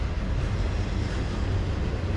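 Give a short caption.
Intermodal freight train's double-stack container cars and trailer flatcars rolling past as the train slows, a steady low rumble of steel wheels on rail with a few faint clicks.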